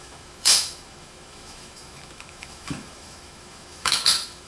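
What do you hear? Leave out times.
Magnetic wooden building blocks clacking together as they are snapped into place.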